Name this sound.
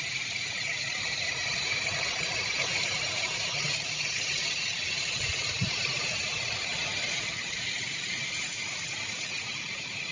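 model helicopter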